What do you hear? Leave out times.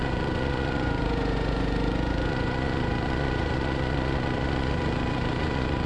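Cub Cadet 109 garden tractor's engine running hard and steady under load while pulling down the track.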